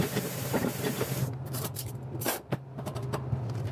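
Tap water running into a stainless steel kitchen sink while a wooden spoon and dishes are rinsed, with light clinks and knocks of dishware. The rush of water drops away about one and a half seconds in, leaving scattered clatters.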